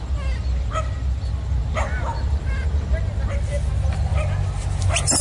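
Dog giving short yips and whimpers at intervals of about a second, over a steady low rumble. A loud rustling burst comes near the end.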